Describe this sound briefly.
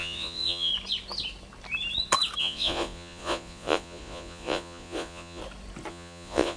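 Close-up biting, crunching and chewing of food, including crisp raw greens such as watercress, in many short crunches.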